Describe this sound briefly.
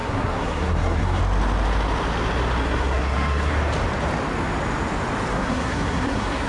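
Street traffic: cars driving past, a steady hiss of tyres and engines.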